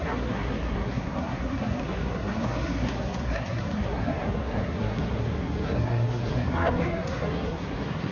Ανθυπασπιστού Μιλτιάδη Γεωργίου, Ξάνθη, Ελλάδα - Central Square/ Κεντρική Πλατεία- 10:15
People talking, people passing by, woman laughing, distant traffic.